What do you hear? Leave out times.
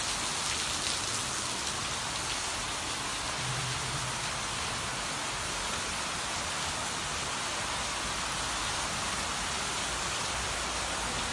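Heavy rain pouring steadily onto paved ground and roofs: an even, unbroken hiss.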